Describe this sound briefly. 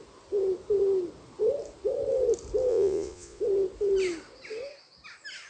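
A pigeon cooing over and over, low falling coos following one another in quick succession.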